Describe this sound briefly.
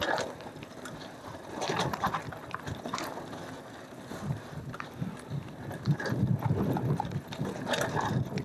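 Cube Analog hardtail mountain bike ridden over a dirt trail: a low, uneven rumble of tyres on dirt, broken by repeated clusters of sharp rattling clacks from the bike as it goes over bumps.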